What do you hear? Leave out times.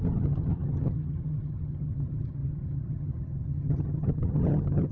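Car cabin noise while driving: a steady low rumble of engine and tyres on the road.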